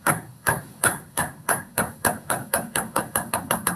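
A table tennis ball dropped and bouncing on a hard surface: a run of sharp, high clicks that come quicker and quicker as the ball settles.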